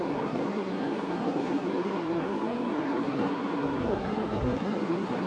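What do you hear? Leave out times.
Shallow mountain stream running over rocks, a steady rush of flowing water, with a few soft low bumps on the microphone.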